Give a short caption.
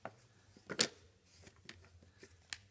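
Jigsaw puzzle pieces being handled in a puzzle tray: a scatter of light taps, clicks and scrapes.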